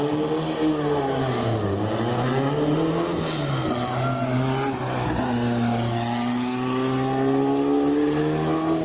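Open-wheel single-seater race car engine at full throttle on a hillclimb, revving high and climbing in pitch, with its pitch dropping and climbing again three times as it changes gear and takes the bends.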